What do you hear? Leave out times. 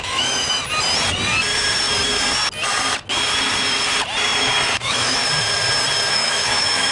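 Cordless drill spinning a foam polishing pad against an alloy wheel, buffing out scratches with polishing compound.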